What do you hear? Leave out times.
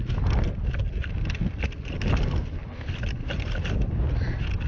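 Wind buffeting the microphone during a mountain bike ride, over a steady low rumble, with frequent sharp clicks and rattles as the bike rolls over a dirt trail.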